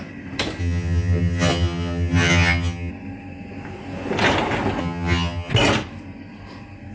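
Hotpoint dishwasher being closed up: a few light clicks and a clattering knock of the racks and crockery, a rolling rumble as the loaded lower rack slides in, then one sharp thud as the door shuts.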